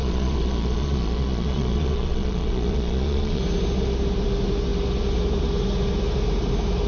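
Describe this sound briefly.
Agusta AW119 helicopter's single turboshaft engine and rotor running steadily at low power on the ground, heard inside the open-door cockpit: a loud low rumble with a hum that creeps slowly upward in pitch.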